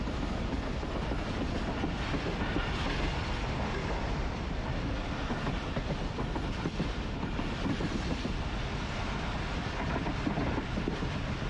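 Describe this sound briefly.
Passenger train running at speed: a steady rumble with the wheels clicking over the rail joints.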